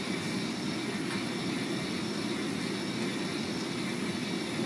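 Benchtop conveyor belt running steadily, a faint even hum with a thin high whine from its drive motor as it carries a tin can along the belt.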